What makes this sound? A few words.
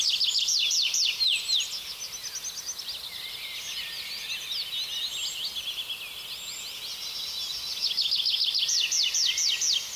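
birds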